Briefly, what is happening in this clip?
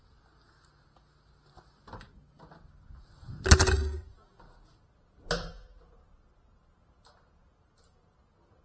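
A scatter of small clicks and knocks.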